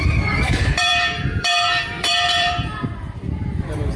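Large hanging brass temple bells rung by hand: three clanging strikes about half a second apart, starting about a second in, each ringing on briefly, over crowd chatter.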